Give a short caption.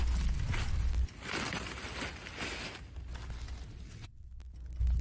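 Footsteps crunching and rustling through dry fallen leaves.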